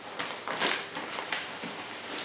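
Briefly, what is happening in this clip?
Crinkling and rustling of a thin nylon Ortlieb compression dry bag as a jacket is stuffed into it and the bag is handled, with irregular crackles and small handling clicks throughout.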